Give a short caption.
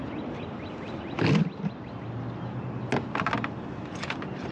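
Irregular knocks, clicks and rattles of a freshly landed blue catfish and fishing gear being handled in a boat.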